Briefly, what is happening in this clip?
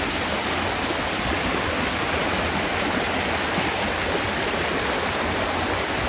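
Shallow water rushing and splashing over rocks.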